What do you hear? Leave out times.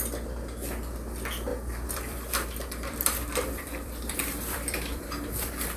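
Dogs and a kitten eating dry kibble: faint, irregular crunches of chewing, with light clicks of food against their bowls.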